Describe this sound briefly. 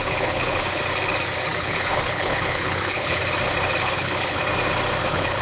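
Honda S2000's four-cylinder engine idling steadily, heard close up in the engine bay beside the spinning accessory drive belt and pulleys.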